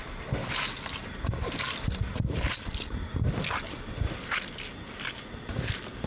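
Close-miked hands squeezing and crumbling browned ground sausage in a stainless steel bowl: irregular wet squishing and crackling, with a few soft low thumps.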